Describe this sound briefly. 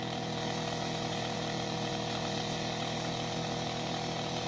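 Classic Chevrolet C10 pickup's engine held at high revs during a burnout, the rear tyre spinning on grass.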